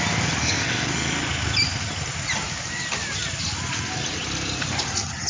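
Outdoor ambience: a steady low rumble of wind on the microphone, with a few faint short high chirps scattered through.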